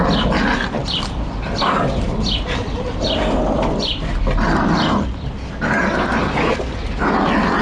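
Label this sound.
dog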